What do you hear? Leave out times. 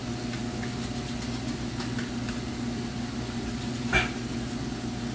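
Festival dumplings frying in a pan of oil, a faint steady sizzle with small crackles, over a steady low hum from a kitchen appliance.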